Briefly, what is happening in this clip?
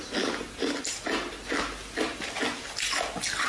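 Biting and chewing hard frozen ice: rapid crunching and crackling.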